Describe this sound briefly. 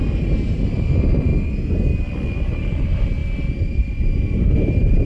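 Wind buffeting the microphone heavily, over the thin, steady high whine of an electric Gaui X5 RC helicopter flying at a distance, its pitch wavering slightly as it manoeuvres.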